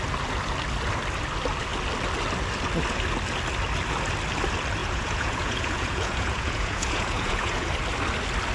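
Water gushing out of a drainage pipe outlet into a canal, a steady rush of flowing water.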